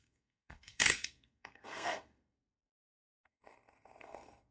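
Trading cards handled on a tabletop: a sharp tap about a second in, then rustling and sliding of cards.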